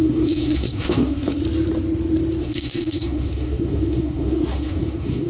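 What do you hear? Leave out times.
Sticky red glitter glue slime being squished and pulled apart in the hands, with irregular crackles, tears and a few sharper pops. A steady low hum runs underneath.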